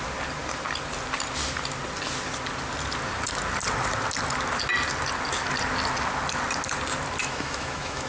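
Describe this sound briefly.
Close-miked chewing of loaded carne asada fries, with sharp clicks now and then as a fork picks at the food in glass dishes.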